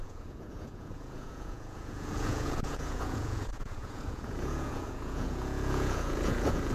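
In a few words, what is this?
motorcycle engine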